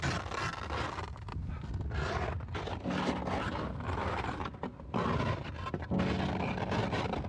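Skis side-slipping down a steep, icy couloir, their edges scraping over hard snow in uneven surges.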